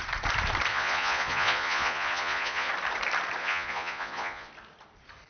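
Audience applauding, starting at once and dying away about three and a half to four and a half seconds in.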